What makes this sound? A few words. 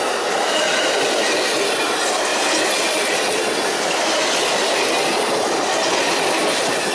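passenger train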